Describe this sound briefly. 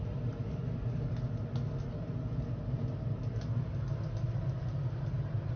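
Steady low rumble of a gas stove burner flame, with scattered small crackles from a whole fish grilling on a wire rack above it.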